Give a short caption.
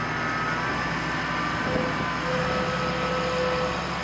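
A slow shunting train of locomotives and wagons rolling past, the wheels clicking over the rail joints.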